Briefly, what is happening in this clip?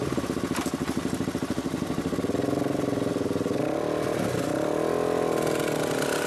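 Two single-cylinder four-stroke ATV engines, a Honda ATC250SX three-wheeler and an Arctic Cat DVX 400 quad, running together.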